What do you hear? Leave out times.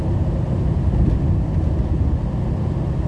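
Steady drone of a semi truck's diesel engine and tyres on a wet road at highway cruising speed, heard inside the cab, with an even low hum throughout.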